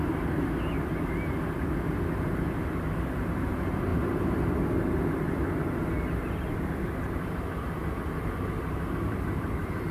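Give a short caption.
Boeing 737-800 with CFM56 jet engines on short final approach.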